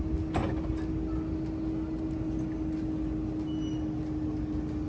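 Melbourne low-floor tram standing at a stop, giving off a steady electrical hum over a low rumble, with a short knock about half a second in.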